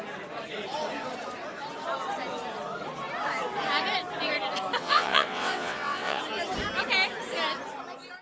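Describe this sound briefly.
Crowd chatter: many people talking at once, a steady babble of overlapping voices with no single speaker standing out.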